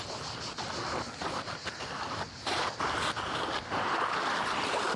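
Seawater splashing and sloshing as a freshly caught fish is rinsed by hand in the shallows, irregular and getting louder about halfway through.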